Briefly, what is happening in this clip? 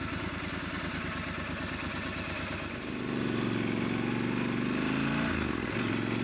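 Triumph Scrambler 1200 XC's parallel-twin engine pulling away and accelerating through the gears.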